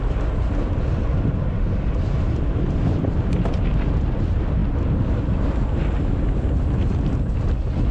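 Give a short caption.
Mountain bike riding heard from a GoPro: wind buffeting the microphone over a steady rumble of tyres and bike.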